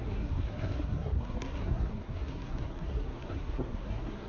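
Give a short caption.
Wind buffeting an action camera's microphone on a moving bicycle: a loud, steady, rumbling rush of air.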